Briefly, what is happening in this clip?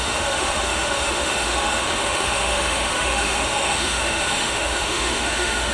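Small handheld heat gun running steadily, its fan blowing hot air with a faint steady hum, heating the edges of a phone to soften the glue under the back glass.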